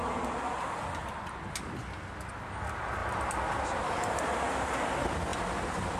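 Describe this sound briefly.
Motorcycle engine running at riding speed with steady wind and road noise.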